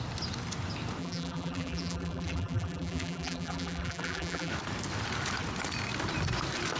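Footsteps and scattered clicks from people walking along a concrete sidewalk beside a child's small bicycle, over a steady low rumble. The clicks come more often in the last couple of seconds.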